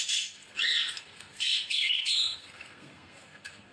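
Caged budgerigars chirping: several short, high chirps in the first two and a half seconds, one of them sliding up and down in pitch, then quieter.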